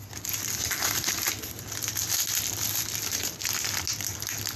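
White tissue paper packing crinkling and rustling as it is pulled open by hand, an irregular run of quick crackles.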